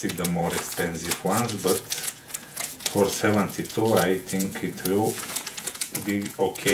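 A man talking over the crinkle and crackle of a soft plastic wet-wipes packet, as its resealable sticker flap is lifted and a wipe is pulled at.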